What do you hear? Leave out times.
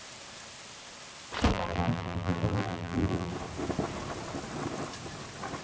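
Heavy rain falling steadily in a thunderstorm.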